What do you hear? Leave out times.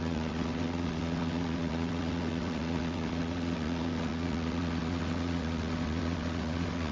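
Steady drone of a Van's RV light aircraft's piston engine and propeller heard inside the cockpit in flight.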